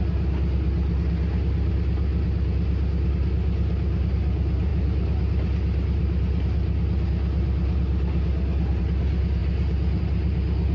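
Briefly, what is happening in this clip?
Pakistan Railways passenger train rolling past at low speed, a steady heavy low rumble.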